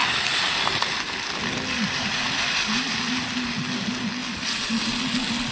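Beaten eggs poured into a hot pan on a portable gas canister stove: a sudden sizzle as they go in, settling into a steady sizzle over the lit burner.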